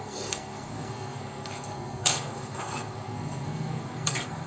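A long steel spatula stirring soya chunks in watery curry in a metal kadhai, with about four sharp clinks of metal on the pan, the loudest a little over two seconds in, over a steady low hum.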